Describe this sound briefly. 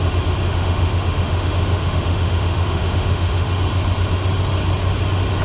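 Steady cockpit noise of a Learjet 60XR in descent: an even rush of airflow over the cockpit with the hum of its twin turbofan engines.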